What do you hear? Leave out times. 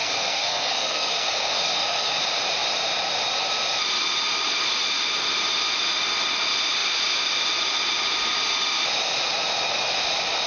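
F-35A Lightning II running on the ground: a steady high-pitched jet whine of several layered tones over a rushing hiss.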